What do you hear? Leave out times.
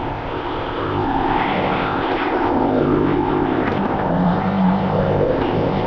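PZL-Mielec M28 Skytruck's twin Pratt & Whitney turboprop engines at take-off power as the aircraft lifts off and climbs past: a loud, steady propeller drone.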